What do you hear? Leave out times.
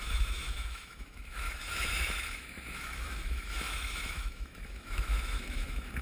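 Wind rushing over a POV camera's microphone during a fast ski descent, with a low rumble and the hiss of skis running over groomed snow.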